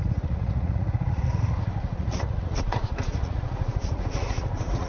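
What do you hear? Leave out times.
Yamaha MT-15's single-cylinder engine running at low revs as the motorcycle rolls slowly down a rough cobbled stone track, with scattered knocks and rattles from the bike jolting over the stones.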